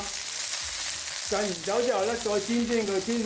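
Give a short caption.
Tilapia fillets frying in oil in a stainless steel pan: a steady high sizzle, with a man's voice talking over it for much of the time.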